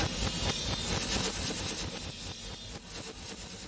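A dense, noisy passage of a 1960s rock album recording that fades steadily in level.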